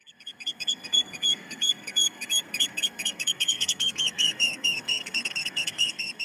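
A bird singing a rapid run of clear, arching chirps that starts about half a second in, about three notes a second at first and quickening to about five a second, over faint background noise.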